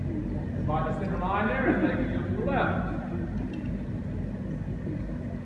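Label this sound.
voice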